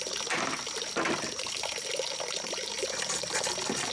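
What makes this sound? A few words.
hammer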